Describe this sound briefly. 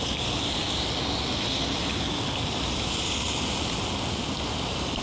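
Ribeye beef sizzling on a grill: a steady hiss with scattered small pops.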